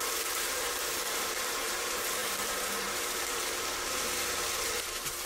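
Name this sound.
frying food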